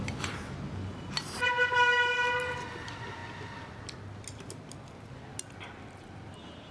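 A vehicle horn sounds once, a steady single-pitched tone about a second long. A few light clicks follow, chopsticks tapping a ceramic bowl.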